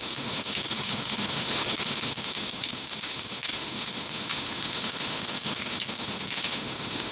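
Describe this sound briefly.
Beaten egg with onion and green chilli frying in hot oil in a nonstick pan: a steady sizzle with many small crackles and pops, the egg freshly poured into oil that is already hot.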